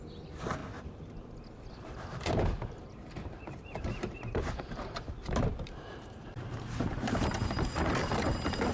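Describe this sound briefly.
Plastic push clips on a Honda CR-V's wheel-well liner and under cover being pried out with a small screwdriver: scattered clicks and knocks.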